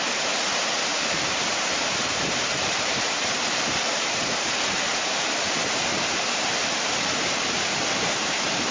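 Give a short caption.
A waterfall's falling water rushing steadily and loudly.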